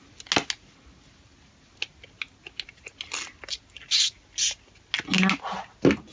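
Small pump-spray bottles of Distress Spray Stain misting in several short separate sprays. A sharp knock comes about six seconds in, and a steadier hiss fills the last second.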